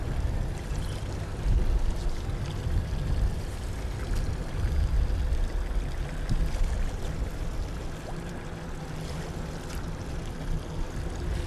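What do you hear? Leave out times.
Wind buffeting the microphone in an uneven low rush, with choppy river water lapping against the hull of a small fishing boat.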